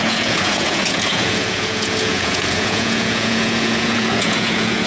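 CAT hydraulic excavator engine running with a steady hum while demolishing an old masonry building, mixed with the crunch and clatter of broken brick and rubble.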